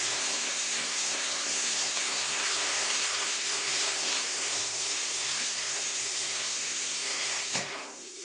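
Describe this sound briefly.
Handheld plasma cutter cutting steel plate.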